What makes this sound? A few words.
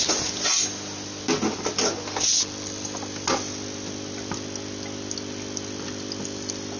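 rustling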